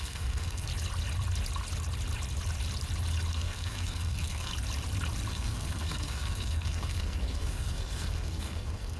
Galaxy S10e
Tiny 5 inch waterfall in SE PA
littleWaterfall1 = close 2 inches away
littleWaterfall2 = far 4 ft away
littleWaterfall3 = medium between those
Hopefully the sounds of my feet are inaudible or easily removed was kind of precarious footing.